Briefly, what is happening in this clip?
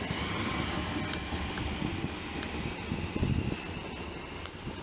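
TrainOSE passenger train pulling away from the platform.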